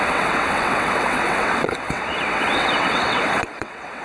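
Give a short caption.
Handling noise from a handheld camera being zoomed in.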